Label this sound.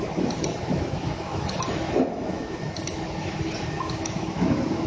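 clicks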